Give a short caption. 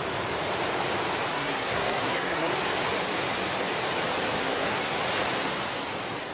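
Ocean surf washing into a small sandy cove and around lava rocks.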